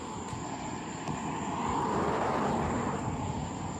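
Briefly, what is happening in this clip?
A vehicle passing by.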